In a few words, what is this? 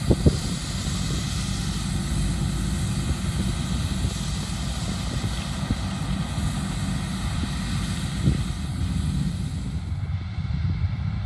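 combine harvester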